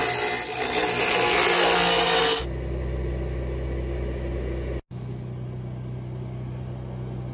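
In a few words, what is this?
welder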